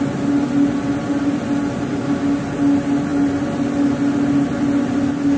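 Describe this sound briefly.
Compact ring spinning frame running at speed: a loud, steady mechanical drone with a strong constant hum over an even rushing noise.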